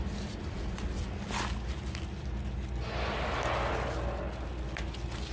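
Rustling of leafy garden plants as they are handled and picked by hand, loudest a little after the middle, with a single sharp click about five seconds in.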